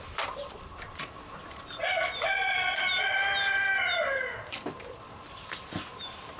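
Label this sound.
rooster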